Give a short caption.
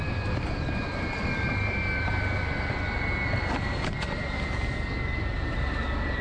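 Ka-52 helicopter's twin turboshaft engines winding down on the ground. There is a steady rush of noise under a whine that falls slowly in pitch.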